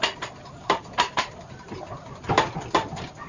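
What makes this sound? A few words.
clicks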